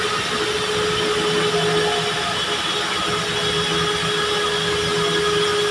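Kitchen extraction hood fan running steadily: an even whir with a constant hum.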